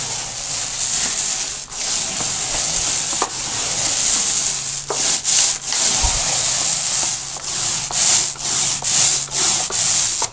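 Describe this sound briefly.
Paint roller with a 9-inch microfibre medium-pile sleeve, fully loaded with paint, rolling up and down a wall. It makes a continuous rolling swish, broken by short gaps where the stroke reverses.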